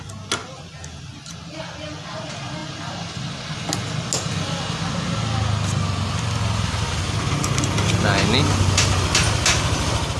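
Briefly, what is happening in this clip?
Small metallic clicks and scrapes of a small flathead screwdriver prying the broken rear-brake cable end out of a scooter's brake lever.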